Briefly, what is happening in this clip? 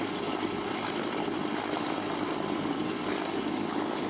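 GROWI three-point PTO slurry mixer, driven by a tractor's power take-off, running steadily at full work as it churns up the floating crust of liquid manure in an open pit.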